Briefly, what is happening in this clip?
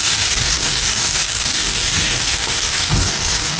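Wonton-wrapper ravioli sizzling steadily in browned butter in a hot frying pan, with a utensil now and then scraping and pushing them around the pan.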